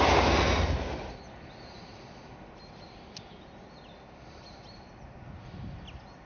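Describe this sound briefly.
Class 57 diesel locomotive's EMD two-stroke V12 engine running as it approaches and passes close by, growing steadily louder.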